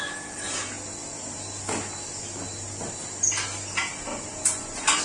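Scattered metal clinks and taps of a hand tool on the steel mast frame of a mechanical drilling rig during unbolting, with several louder sharp clanks in the last two seconds.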